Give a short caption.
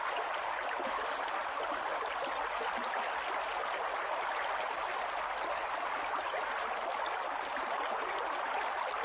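A river running.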